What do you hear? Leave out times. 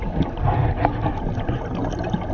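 Water sloshing and gurgling close to the microphone, with a few short hissing bursts.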